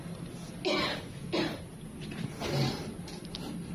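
Three coughs, the first the loudest, over the steady low hum of an electric fan motor turning a wall-clock face fitted on its hub as a makeshift blade.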